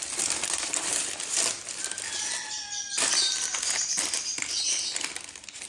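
Baking paper rustling and crinkling as it is peeled off a baked sponge cake sheet, with uneven sharp crackles.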